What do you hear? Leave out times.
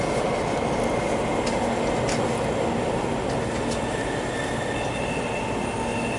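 Taiwan High Speed Rail 700T train heard from inside the car, running through a tunnel and slowing for a station. A steady rumble runs under a motor whine that slowly falls in pitch as the train loses speed.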